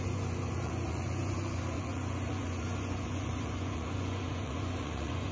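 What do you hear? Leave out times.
Small gas engines running steadily.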